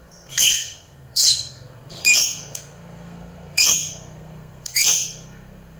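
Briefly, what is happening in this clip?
Lovebird calling.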